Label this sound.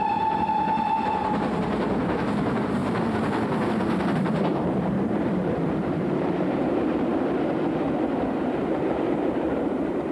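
steam locomotive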